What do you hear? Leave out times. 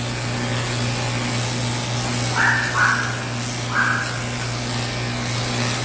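Cordless electric pet clippers running with a steady hum, the blade shaving matted fur off a cat.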